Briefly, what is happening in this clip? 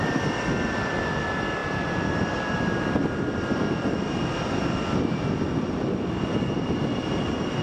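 Jet airliner engines running at taxi, a steady noise with a high whine.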